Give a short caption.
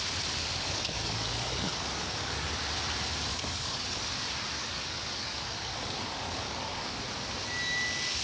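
Road traffic on a wet, slushy city street: cars and buses creeping past with a steady hiss of tyres on the wet surface over low engine rumble.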